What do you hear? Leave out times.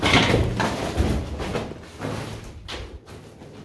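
Footsteps scuffing and crunching over rubble and debris on a concrete floor.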